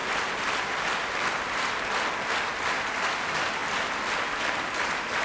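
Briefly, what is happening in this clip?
Concert hall audience applauding steadily after an opera aria, with a few faint shouts in the crowd.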